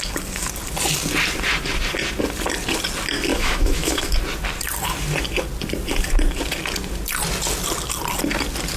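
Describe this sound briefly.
Close-miked chewing and biting: crunchy, wet mouth noises of a person eating, heard as an irregular run of sharp little clicks and crackles.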